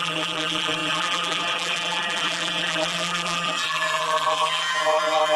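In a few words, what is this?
spindle moulder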